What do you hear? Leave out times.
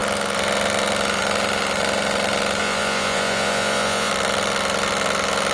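A cheap 12 V electric oil-extractor pump running steadily, pushing oil from the pan into an LS engine block to prime its oiling system before first start, with oil already reaching the pushrods and rocker arms. It gives a steady mechanical hum with several fixed tones.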